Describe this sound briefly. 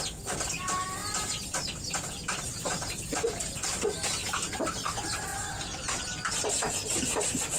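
Chickens clucking now and then, with many sharp little taps and clicks throughout.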